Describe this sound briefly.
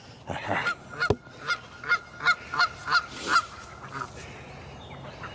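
Canada goose honking.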